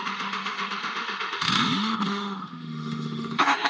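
Vehicle engine running, its pitch swooping up and back down about one and a half seconds in, then a loud vehicle horn blast near the end.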